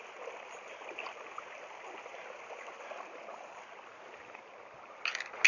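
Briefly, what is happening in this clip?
Steady low rush of a mountain stream.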